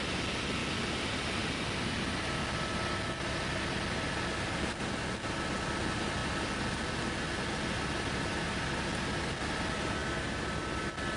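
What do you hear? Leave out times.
Helicopter in flight heard from inside its cabin: loud, steady engine and rotor noise with a faint high whine running through it.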